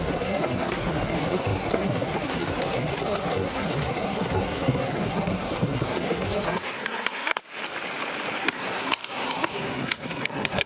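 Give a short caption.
Heavy rain mixed with hail.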